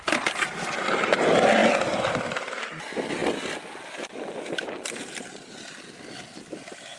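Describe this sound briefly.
Skateboard wheels rolling on concrete, with a few sharp clacks and knocks of the board against the ground.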